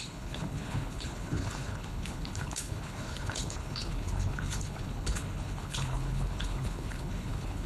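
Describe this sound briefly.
Close-miked eating sounds: a cooked tiger prawn's shell crackling and clicking as it is bitten and peeled apart by hand, with chewing.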